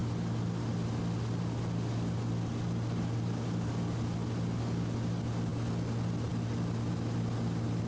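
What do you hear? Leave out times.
Cessna T303 Crusader's twin turbocharged six-cylinder piston engines and propellers running steadily in cruise, heard inside the cabin as a loud, even low hum over rushing air noise.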